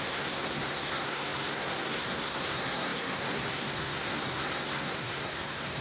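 Heavy rain pouring onto a cobbled street and running water: a dense, steady hiss.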